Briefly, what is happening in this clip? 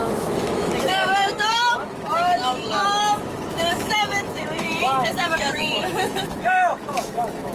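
Steady engine and road noise inside a moving coach bus.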